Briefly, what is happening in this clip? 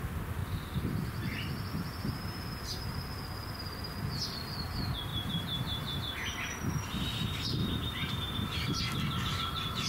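Small birds singing in short trilled phrases of fast repeated notes over a low, uneven rumble.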